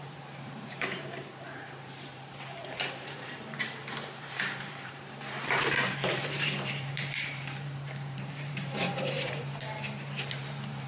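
Die-cut cardboard of a Google Cardboard viewer being folded and handled: scattered rustles, creases and taps of the flaps and tabs, with a louder flurry about five and a half seconds in. A steady low hum sits underneath.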